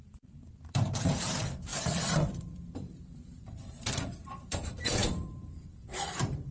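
Metal baking tray scraping as it slides into the oven of a Tuğra wood-burning cookstove, followed by several sharp knocks and clanks as the oven door is handled and shut.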